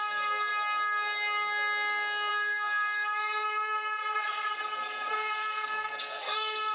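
A horn sounding one long, steady, single-pitched note for about five seconds, then starting up again near the end.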